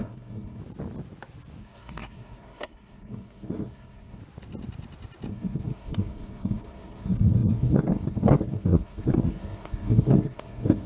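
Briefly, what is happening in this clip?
Camera handling noise: irregular rustling, rubbing and bumps on the microphone as the camera is aimed and adjusted.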